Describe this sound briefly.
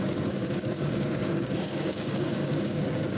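Egg-coated slices of sticky rice cake sizzling steadily in oil in a frying pan, with a steady low mechanical hum underneath.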